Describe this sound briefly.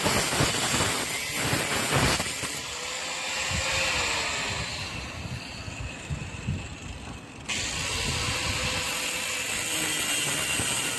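Two-stroke golf cart engine running loudly with a hissy, noisy sound.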